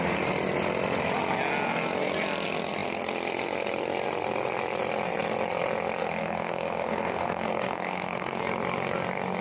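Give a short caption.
Racing boats' outboard engines running at speed on the river, a steady, loud mechanical drone with the pitch shifting gently as the boats pass.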